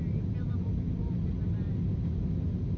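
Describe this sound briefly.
Airliner cabin noise in flight: a loud, steady low rumble of jet engines and airflow.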